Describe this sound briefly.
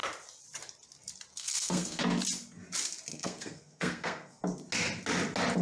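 Rubber mallet tapping on a PVC window frame, seating the glazing beads that hold the glass unit: runs of quick, sharp taps broken by short pauses.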